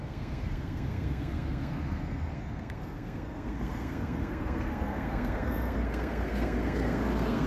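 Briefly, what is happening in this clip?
Road traffic.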